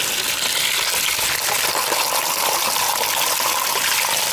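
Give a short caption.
A steady stream of water pouring down and splashing onto a plastic toy ambulance and into a shallow muddy puddle, a continuous even hiss.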